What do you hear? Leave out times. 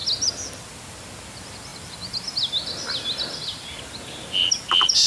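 Birds chirping and singing in short, high phrases over a faint outdoor hiss.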